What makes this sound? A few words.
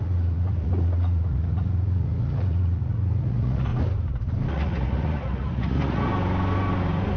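UTV engine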